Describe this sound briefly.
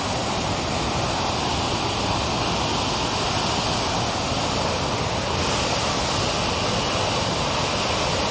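Floodwater pouring through the opened shutters of a masonry dam into the spillway below: a loud, steady rush of churning water.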